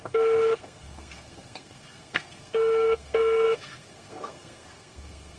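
Telephone ringback tone heard over a phone's speaker: two double rings, each a pair of short steady beeps, about three seconds apart. It is the sign of an outgoing call ringing at the other end and not yet answered.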